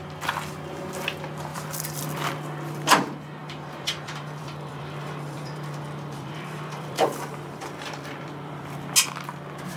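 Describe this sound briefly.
Irregular light clicks and knocks, about a dozen.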